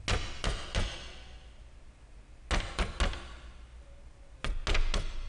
Sound effects > Objects / House appliances
Tapping Paper, light ambient reverb
Tapping a single sheet of paper, added ambient reverb. Made for an immersive story.